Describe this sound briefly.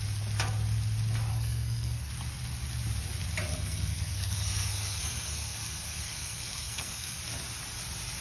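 Pork steaks sizzling steadily on a Blackstone griddle's hot flat steel top, with a few sharp clicks of metal tongs against the griddle as the meat is turned.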